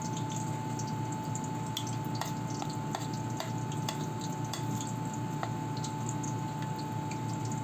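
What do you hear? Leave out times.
Hot oil sizzling steadily in a frying pan as spoonfuls of banana fritter batter fry, over a steady hum, with scattered light clicks of a spoon against the bowl and pan.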